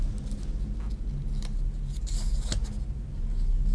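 A small folded slip of paper being unfolded by hand: light rustling with a few sharp crackles, most of them around the middle.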